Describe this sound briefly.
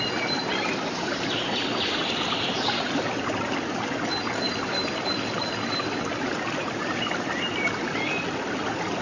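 Steady rushing noise like flowing water.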